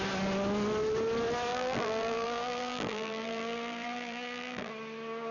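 Hillclimb race car's engine at full throttle, its pitch climbing through the gears with three quick upshifts, about one and a half, two and a half and four and a half seconds in. The sound slowly fades near the end as the car draws away.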